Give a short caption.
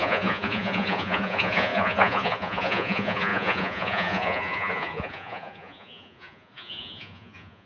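Spinning bicycle-wheel rig with plastic bottles belt-driving a small motor.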